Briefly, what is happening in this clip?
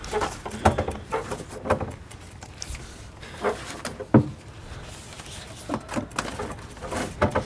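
Irregular rustling and clattering.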